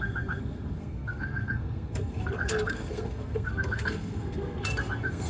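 Roadside ambience: a steady low traffic rumble, with a short high four-note chirp repeating evenly about once a second.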